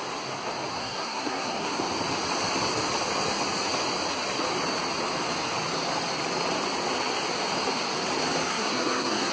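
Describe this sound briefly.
OO gauge model train, a Class 56 diesel locomotive hauling coaches, running along the layout's track: a steady rushing rattle of wheels and motor that grows a little louder as it passes close.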